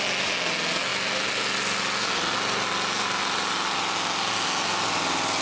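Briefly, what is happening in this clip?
Scania pulling truck's diesel engine running flat out under heavy load as it drags a truck-pulling sled down the track, a loud, steady, unbroken engine sound.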